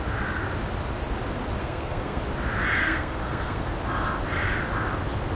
210830 Femahrn BackyardQietMorning F
Wide angle recording of a quiet afternoon in a small neighborhood in Fehmarn, a large island off the West German Baltic Riviera. It is sunny and warm, diverse crows and seagulls can be heard in the background.
The recorder is exactly at and about 1 meter above the shoreline.
These are the FRONT channels of a 4ch surround recording.
Recording conducted with a Zoom H2n.
ambiance, neighborhood